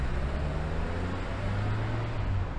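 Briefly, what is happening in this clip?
Road traffic on a city street: cars passing steadily.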